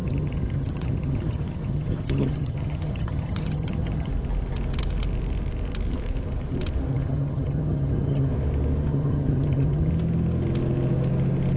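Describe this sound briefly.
Mitsubishi Fuso Aero Ace coach's diesel engine and road noise heard inside the cabin: a steady low rumble.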